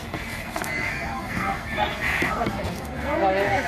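Crows cawing repeatedly, over background voices, with a couple of sharp knocks, the first about a second in and the second just past halfway.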